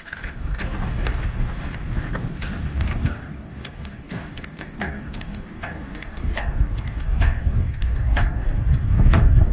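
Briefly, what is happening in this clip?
A handbike rolling off and gathering speed downhill.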